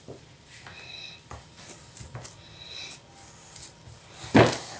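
Soft rubbing and shuffling of hands rolling a soft, coconut-filled dough log along a metal baking tray, with a few faint clicks and a louder brief bump near the end.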